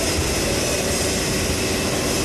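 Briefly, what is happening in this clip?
Steady mechanical drone with a low hum, even in level throughout.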